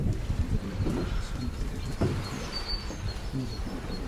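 Birds calling outdoors: a few short, high chirps scattered over a steady low rumble.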